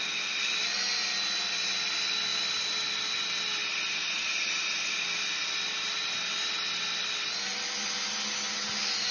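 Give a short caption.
Einhell TC-BS 8038 800-watt belt sander, mounted belt-up, running steadily with a steel blade held against the moving abrasive belt to grind its edge. Its motor whine sags a little in pitch and recovers several times as the blade is pressed on and eased off.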